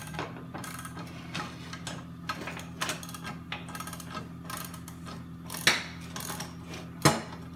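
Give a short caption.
Motorcycle lift jack being cranked up under the bike's frame: a run of irregular metallic ratcheting clicks and clanks.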